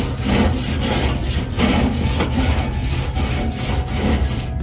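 Long-handled grill brush scrubbing the metal cooking grate of a charcoal kettle grill, in repeated back-and-forth scraping strokes about once a second.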